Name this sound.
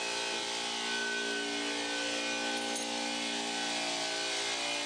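air compressor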